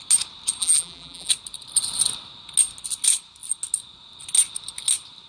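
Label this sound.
coins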